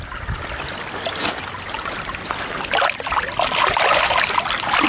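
Shallow stream water trickling, then from about three seconds in, louder splashing as a muddy toy figure is rinsed by hand in it.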